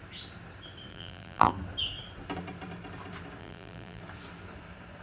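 A few short, high, squeaky chirps and one sharp click about one and a half seconds in, over the faint bubbling of a pot of spaghetti at a boil.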